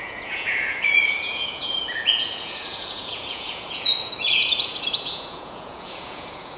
Moscow, Biruliovsky arboretum - Birds in the arboretum
Birds.
Sennh MKH-416 (to the east) -> Marantz PMD-661 -> iZotope RXII (EQ, gain).
5 June, 20:43